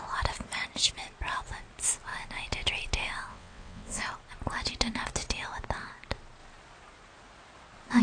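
A woman whispering close to the microphone, with small clicks between phrases; voiced speech returns near the end.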